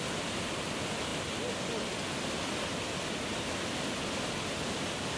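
Auger Falls on the Sacandaga River: a large volume of whitewater pouring down steep rock chutes, a steady rushing of water that keeps the same level throughout.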